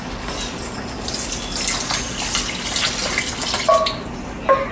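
Water being poured into a pot of cooking lentils, a faint pouring that lasts a few seconds.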